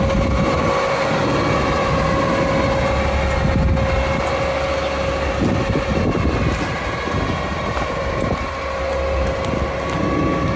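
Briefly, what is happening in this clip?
Autocar McNeilus garbage truck idling with a steady hydraulic whine.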